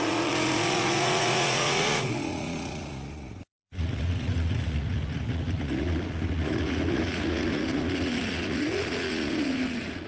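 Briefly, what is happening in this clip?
Pulling pickup's engine running at high revs under load against a weight sled.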